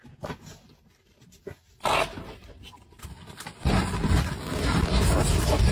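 Packing tape being peeled off a cardboard box: a continuous ripping noise that starts about three and a half seconds in. It follows a single short, sharp sound about one and a half seconds in.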